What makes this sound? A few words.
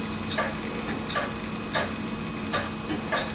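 ticking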